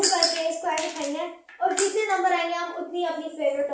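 A child's voice talking, with two sharp claps, one just after the start and one about two seconds in.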